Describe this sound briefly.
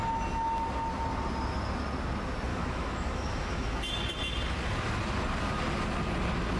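City street traffic.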